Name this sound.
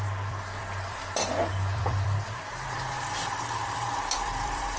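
spoon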